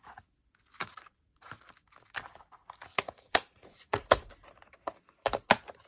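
Hands rummaging through packets of stamps: rustling and crinkling handling noise broken by a string of sharp clicks and taps, the loudest coming in a cluster through the middle and latter part.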